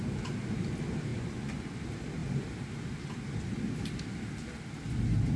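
Thunder rumbling low and continuously, swelling louder about four and a half seconds in, with a few faint ticks of rain.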